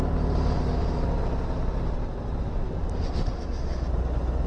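Harley-Davidson Street Glide Special's V-twin engine running as the bike rolls slowly; the note roughens about midway as the rider eases off, and it settles into a steadier low drone near the end.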